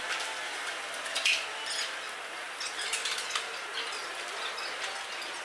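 Depot work sounds played back at eight times speed: a busy patter of quick clicks and high squeaks over a steady hiss.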